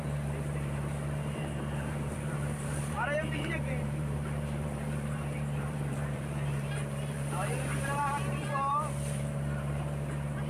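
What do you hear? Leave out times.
Steady drone of a motorized outrigger boat's (bangka's) engine running at a constant speed under way. Scattered passenger chatter sits over it.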